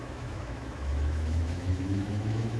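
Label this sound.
roti cooking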